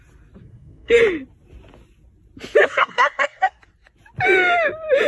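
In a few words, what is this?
laughter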